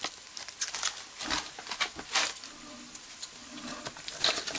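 Hands handling a cardboard snack box and its paper insert: light scattered rustles and taps, with a sharper tap about two seconds in and another near the end.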